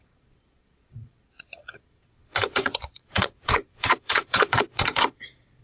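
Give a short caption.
Computer keyboard being typed on: a few scattered keystrokes.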